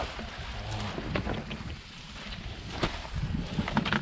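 Wind buffeting the microphone, with grass and lotus leaves rustling and brushing as someone pushes through tall marsh vegetation; a few sharper brushes stand out, about one and a half seconds in, three seconds in and near the end.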